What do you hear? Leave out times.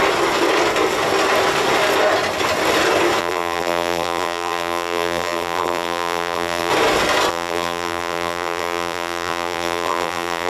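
Aultman-Taylor steam traction engine moving slowly over gravel: a steady clatter and clanking of its gears and running gear, with the iron wheels crunching on the gravel.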